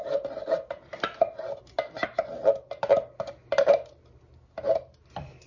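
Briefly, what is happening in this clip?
A spoon scraping and clinking inside a metal can, emptying tomato sauce into the slow cooker.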